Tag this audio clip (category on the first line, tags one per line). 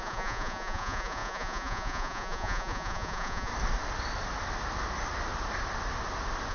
Soundscapes > Nature
meadow
soundscape
phenological-recording
raspberry-pi
nature
alice-holt-forest
natural-soundscape
field-recording